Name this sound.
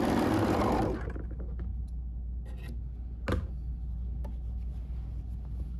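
serger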